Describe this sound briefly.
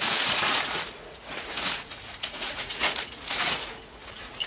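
Paper wrapping rustling and crinkling in several bursts as it is handled and pulled off raw bacon-wrapped meat.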